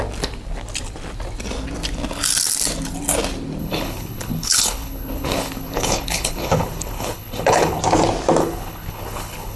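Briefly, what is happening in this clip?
Close-up eating sounds: chewing and crunching of fried mackerel and rice eaten by hand, with scattered sharp crunches and a few louder clicks or knocks.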